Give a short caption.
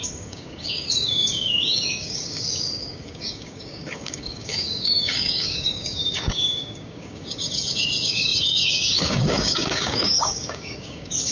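Small birds chirping and twittering, many short quick notes throughout.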